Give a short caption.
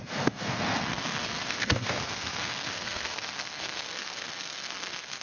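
Aerial firework shells bursting overhead.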